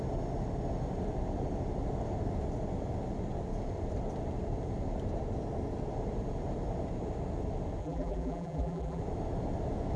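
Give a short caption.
Steady engine and tyre noise inside a semi-truck's cab at highway cruising speed, a constant deep drone with no changes.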